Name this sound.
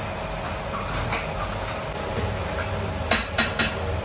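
kitchen equipment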